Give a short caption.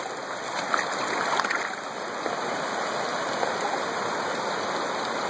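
Shallow river water flowing and lapping around hands holding a large common carp upright in the current.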